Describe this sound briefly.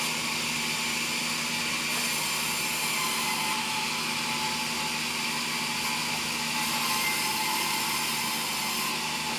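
Vertical band sawmill running steadily, its blade sawing lengthwise through a log, a constant machine hum with a steady whine.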